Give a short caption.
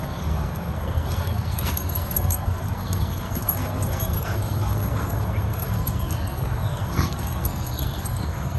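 Two dogs playing keep-away around a tree: faint whines, with light rustling and ticking of dry leaves and twigs under their paws, over a steady low rumble.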